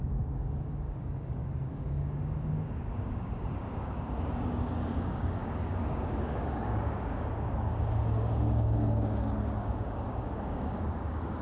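Road traffic: a continuous wash of tyre and engine noise from passing vehicles, with low engine hums coming and going and the sound swelling to its loudest a little before eight and a half seconds in as a vehicle passes closer.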